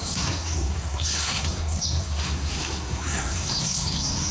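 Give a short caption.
A shovel digging into dry soil.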